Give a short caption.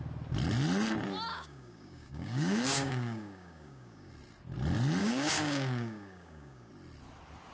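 BMW M4's twin-turbo 3.0-litre straight-six, tuned to stage 3 with a JB4, revved from idle: four short rev blips with the exhaust valves closed.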